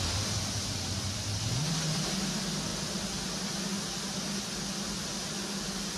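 Brushless hoverboard hub motors in 3D-printed mecanum wheels driving across a hardwood floor: a low motor hum that steps up in pitch about one and a half seconds in as the rover speeds up, then holds, over a steady rolling noise from the wheels.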